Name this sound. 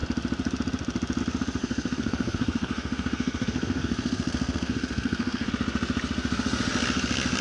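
ATV engine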